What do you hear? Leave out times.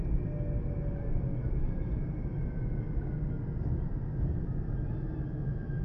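JR West 521 series electric multiple unit heard from inside its cab end: steady rumble of wheels on rail, with a faint motor whine that slowly falls in pitch as the train slows.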